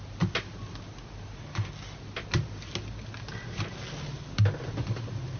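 A wadded cloth rubbing across a cold wax painting on a board, with a few soft knocks, the loudest about three quarters of the way through, over a low steady hum.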